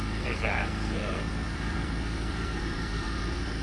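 1985 Nissan 720's Z24 four-cylinder engine running just after starting, its idle uneven with irregular beats: a misfire.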